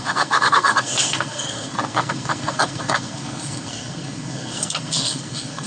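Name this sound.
pen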